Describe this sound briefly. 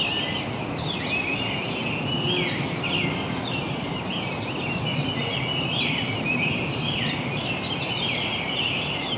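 Many small birds chirping and chattering together in a dense, unbroken morning chorus, over a steady low background noise.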